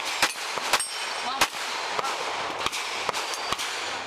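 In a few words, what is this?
pistol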